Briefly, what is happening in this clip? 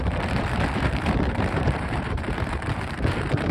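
Wind buffeting the microphone and road noise from a Mercedes-Benz E63 AMG driving at highway speed, a loud steady rush heavy in the low end.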